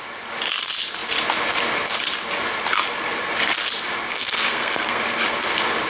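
Puffed rice cake being bitten and chewed: a series of crisp crunches starting about half a second in, loudest over the next few seconds and fading toward the end.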